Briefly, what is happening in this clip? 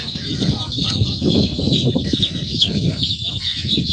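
A crowd of newly hatched chicks peeping all at once: a dense, continuous chorus of short, high-pitched, falling peeps, over a low rumbling noise.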